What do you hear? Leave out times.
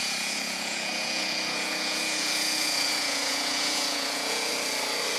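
Engine of a Jeep Forward Control pulling truck held at high revs under full load while dragging a weight-transfer sled.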